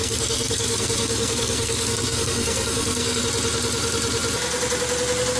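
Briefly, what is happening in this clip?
Electric jigsaw motor running steadily, its reciprocating drive shaking a mesh sieve back and forth on drawer slides. A steady whine slowly creeps up in pitch.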